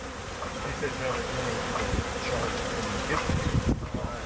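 A honeybee swarm buzzing, a steady dense hum of many bees close by as the clustered swarm is scooped up by hand.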